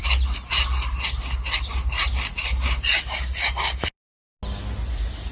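Hand file rasping back and forth on a steel blade in quick strokes, about four a second, as the blade is sharpened. It cuts off suddenly about three and a half seconds in, leaving a quieter steady background.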